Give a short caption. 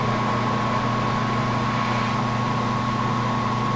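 Steady hum of running machinery with a constant thin whine, unchanging throughout.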